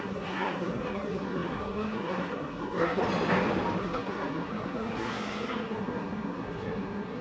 Soundscapes > Urban
Splott - Light Industrial Sounds Men Shouting Metal Clanging - Seawall Road
splott, wales, fieldrecording